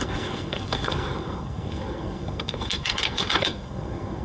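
A quick run of about eight sharp clicks from an FX Impact MKII air rifle being handled and readied to shoot, about two and a half seconds in. Three short high beeps right at the start, and a few faint clicks between.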